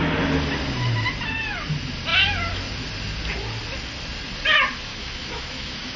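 Cats scuffling give several short meowing cries. The two loudest come about two and four and a half seconds in.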